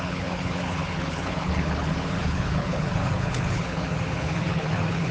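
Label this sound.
machine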